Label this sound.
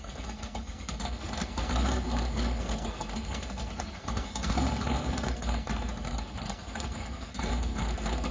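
car engine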